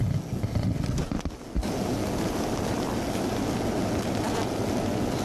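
Microphone rubbing and knocking as it goes in among the hive's boxes. About one and a half seconds in, the steady low hum of a honeybee winter cluster starts, picked up close by a sensitive microphone, and holds evenly. The hum shows the colony is alive and keeping itself warm.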